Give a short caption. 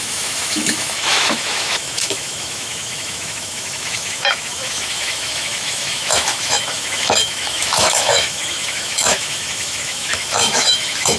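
A heavy cleaver chopping common butterfly lizards on a chopping block: sharp, irregular chops, some in quick pairs.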